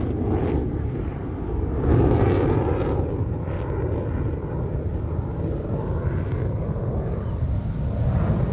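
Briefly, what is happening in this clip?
RAF Eurofighter Typhoon's twin EJ200 turbofans roaring in afterburner on a display pass. The roar builds to its loudest.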